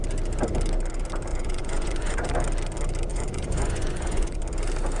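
Sport-fishing boat's engine running with a steady low rumble and hum, while a conventional fishing reel is cranked with fast, even ticking as a hooked fish is reeled up.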